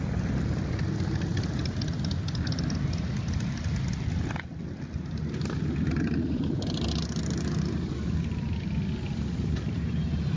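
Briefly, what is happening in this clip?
A steady stream of motorcycles, largely Harley-Davidson V-twin touring bikes, rumbling as they ride past one after another.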